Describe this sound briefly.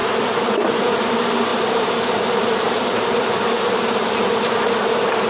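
Many honeybees flying around an open hive, buzzing in a steady drone.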